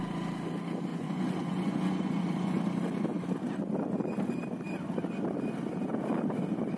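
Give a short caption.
Motorcycle engine running steadily while riding, under a constant rushing noise.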